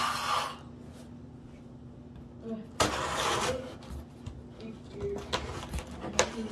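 Handling noise, most likely hands on a taped cardboard shipping box: two short bursts of rubbing and scraping about three seconds apart, then scattered light clicks and taps, over a faint steady hum.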